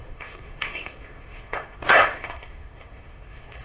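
Hard plastic parts being handled on a tabletop: a few light clicks, then one sharp clack about two seconds in as a plastic piece knocks down on the table.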